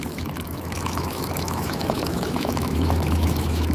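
Water pouring steadily from a pipe outlet into pool water just below the surface: the return flow of solar-heated water from DIY solar panels into an above-ground pool.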